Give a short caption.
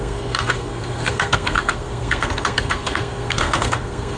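Fingers typing on a phone's touchscreen close to its microphone.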